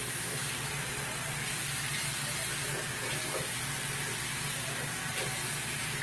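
Bathroom sink faucet running steadily, with faint small splashes as water is splashed onto a face to rinse off shaving cream.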